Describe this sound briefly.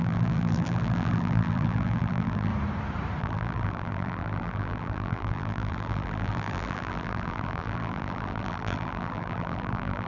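Steady outdoor road-vehicle noise.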